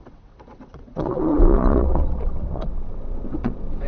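Car engine starting about a second in, after a few faint clicks, then settling to a steady idle.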